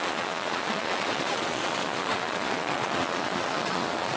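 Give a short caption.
Ocean surf.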